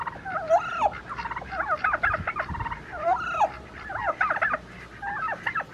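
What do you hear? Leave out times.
Bronze turkey hen calling agitatedly.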